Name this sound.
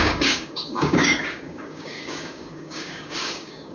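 thud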